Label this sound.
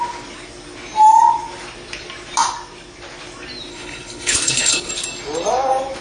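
parrot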